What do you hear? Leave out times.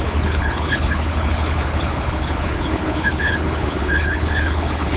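Diesel engine of a John Deere tracked excavator running steadily as it works the grapple holding a scrapped car.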